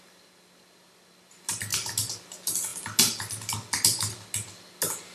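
Typing on a computer keyboard: after a short quiet start, a quick, uneven run of key clicks begins a little under two seconds in and keeps going.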